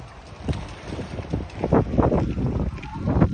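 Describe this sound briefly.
Wind buffeting the microphone.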